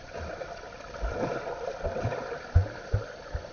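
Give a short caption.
Pool water heard from under the surface: a muffled steady rumble with bubbling from swimmers' strokes and kicks.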